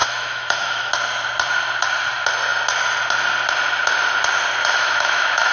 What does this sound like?
Creative Tempo Clock
clock, clockwork, creative, experimental, metronome, tempo, tick, tock